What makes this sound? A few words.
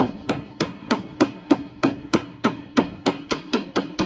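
hammer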